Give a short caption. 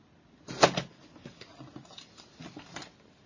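Paper trimmer in use on cardstock: clicks and knocks of the cutting head and the card being handled.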